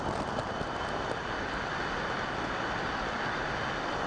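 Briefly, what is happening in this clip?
Air rushing over a Skywalker FPV airplane in flight, heard from its onboard camera, with a faint steady high whine above the rush.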